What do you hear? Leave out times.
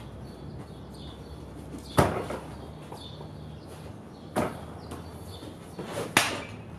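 Lacrosse shots from a newly strung stick.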